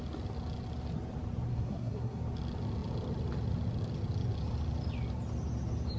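Portable electric tyre inflator running with a steady low hum, with a few faint high chirping notes over it.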